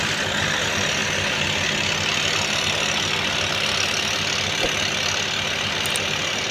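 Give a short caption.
Diesel engine running steadily at idle.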